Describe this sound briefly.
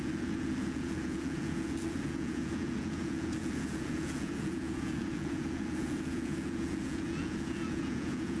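Steady cabin noise inside a Boeing 787-8 airliner taxiing: an even, low rumble and hum from the idling engines and cabin air, unchanging throughout.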